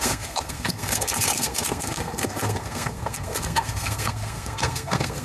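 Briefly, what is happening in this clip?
Clamps being set and tightened on a glued-up solid-wood tabletop: scattered sharp clicks and knocks of the clamp jaws and bars against the wood.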